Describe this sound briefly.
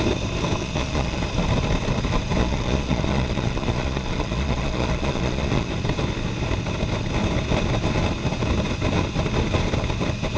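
Honda Gold Wing motorcycle cruising at steady highway speed: a continuous engine hum under wind and road noise.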